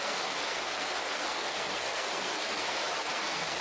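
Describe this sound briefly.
Muddy floodwater rushing down a stone-lined ravine channel swollen by storm rain, a steady, unbroken rush of turbulent water.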